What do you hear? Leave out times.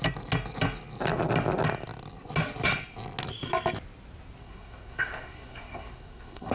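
Hammer tapping welded wire mesh bent over the edge of a wooden board to crease a cage corner.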